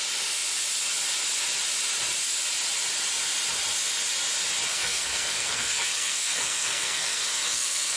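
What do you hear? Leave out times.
Plasma cutter cutting sheet steel.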